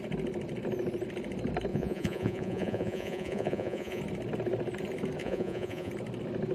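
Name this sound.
road traffic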